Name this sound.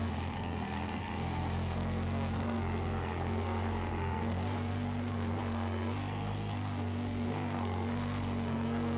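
car engine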